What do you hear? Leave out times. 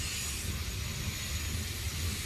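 Freight cars rolling past at close range: a steady low rumble of wheels on rail under a continuous high hiss, with a thin, steady high-pitched squeal from the wheels on the curve.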